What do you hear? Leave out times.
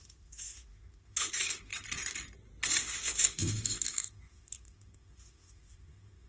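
Hands handling thin craft wire on a table covered in brown kraft paper: a few short, scratchy rustles of wire and paper.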